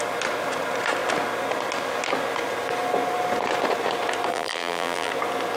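Chrome vinyl wrap film being pressed and worked by hand onto a grille: an irregular run of small crackles, taps and scrapes, over a faint steady tone.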